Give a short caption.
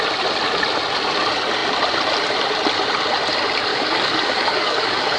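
Shallow woodland stream flowing steadily over stones and leaf litter, fed by a small cascade: an even, continuous babble and trickle of running water.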